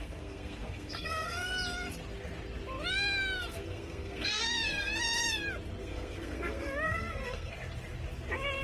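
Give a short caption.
Kittens meowing repeatedly: about ten short high-pitched calls that rise and fall in pitch, some in quick runs of two or three.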